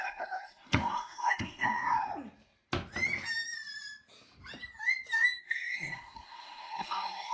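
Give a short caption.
A high-pitched voice screaming and squealing in bursts without clear words.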